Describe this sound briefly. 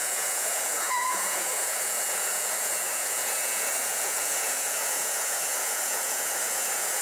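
The hydraulic pump of a 1/14 scale R/C tipper truck running without pause as the dump body is raised to tip its load, a loud, even rushing noise.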